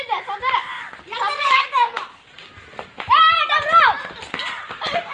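Children's voices shouting and calling out during an outdoor game, in three bursts with a short lull in the middle.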